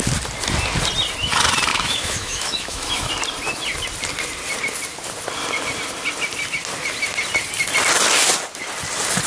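Young horses moving about on a grass pasture, with soft hoof thuds early and faint high chirping behind. About eight seconds in, a loud half-second rush of noise close to the microphone, the loudest sound, cutting off suddenly.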